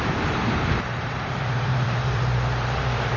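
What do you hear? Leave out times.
Road traffic: a steady rumble of car and bus engines and tyres on a busy road.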